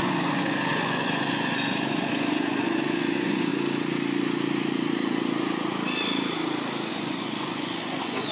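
Steady hum of a motor vehicle's engine running, easing off gradually in the second half.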